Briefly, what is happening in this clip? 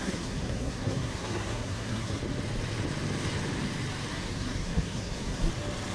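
Wind blowing on the microphone over the steady wash of sea waves, with a low steady hum underneath.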